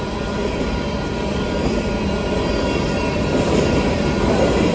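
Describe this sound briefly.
Loaded coal cars of a Union Pacific freight train rolling steadily past a grade crossing, their steel wheels running continuously on the rails.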